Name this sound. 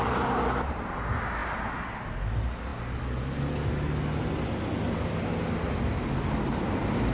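siren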